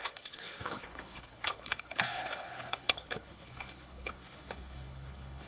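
Metal tools clinking and rattling as a spanner is handled and fitted onto a motorcycle's rear axle nut: a string of short sharp metallic clicks. A low steady hum runs under them from about a second in.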